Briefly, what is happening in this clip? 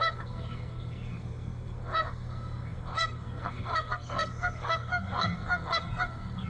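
A flock of geese honking in flight.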